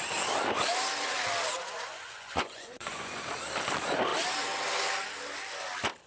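Electric RC truck's motor and gears whining as it speeds up and slows down in two runs, along with the noise of tyres on loose dirt. There is a sharp knock about two and a half seconds in and another about six seconds in.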